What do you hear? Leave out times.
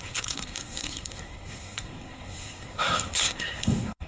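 Water pouring over rice in a steel bowl.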